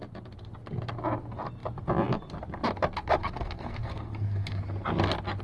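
Hands working a Chevy Silverado's plastic interior trim panel and its push-in retaining clip: irregular scraping, rubbing and clicking of plastic as the clip is worked loose.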